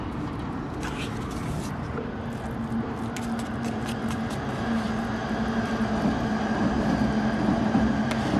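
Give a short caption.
City traffic from the elevated expressway below.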